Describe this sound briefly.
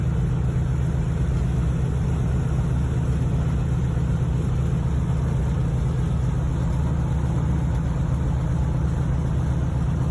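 Radial piston aircraft engine running steadily as the propeller plane taxis, heard from inside the cabin: a loud, unbroken, deep drone.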